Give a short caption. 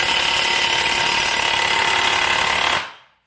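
Impact wrench driving the screw of a C-frame ball joint press, pressing a ball joint into a steering knuckle. It runs in three long loud bursts, and in between come about a dozen short, sharp bursts in two quick runs.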